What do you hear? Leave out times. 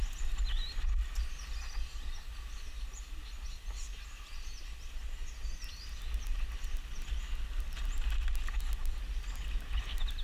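A BMX bike riding over a bumpy dirt trail, heard through a camera mounted on the bike: a constant low rumble and wind buffeting on the microphone, with scattered rattling clicks and knocks from the bike over the ground.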